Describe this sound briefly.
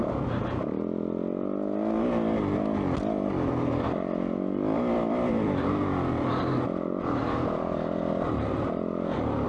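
Yamaha WR450F four-stroke single-cylinder enduro engine running close to the microphone, revving up and down as the bike rides a woods trail, with occasional knocks.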